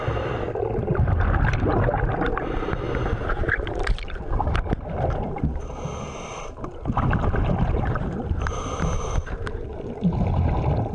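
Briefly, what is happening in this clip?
A scuba diver's regulator breathing underwater: repeated breaths, with exhaled bubbles gurgling and rumbling and a hiss on the inhalations.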